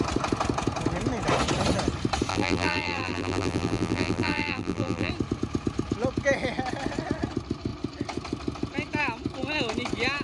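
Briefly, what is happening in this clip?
A công nông farm truck's single-cylinder diesel engine running at low speed.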